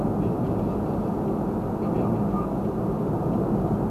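Steady low rumble of a moving car's tyres and engine, heard from inside the cabin through a dashcam's microphone.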